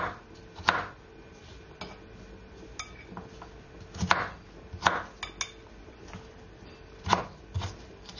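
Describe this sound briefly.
Kitchen knife slicing fresh ginger root on a wooden cutting board.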